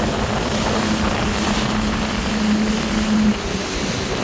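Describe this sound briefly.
Jet ski engine running steadily at cruising speed.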